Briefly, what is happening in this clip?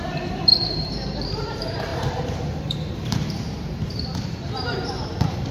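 A basketball being dribbled on an indoor gym court, with short high squeaks and players' voices calling out in a large echoing hall.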